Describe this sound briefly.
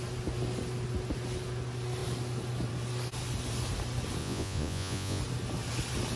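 Steady low hum of a large ship's engines, with wind buffeting the microphone.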